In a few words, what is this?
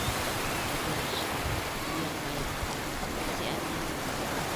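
wind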